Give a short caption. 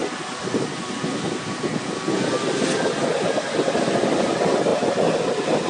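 Moped engine running steadily under way, heard from on board.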